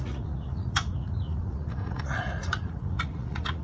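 Sharp clicks and taps as small parts are worked into a teak chair frame by hand: one loud click about a second in, a short scraping rustle about halfway through, then several lighter clicks near the end, over a low steady rumble.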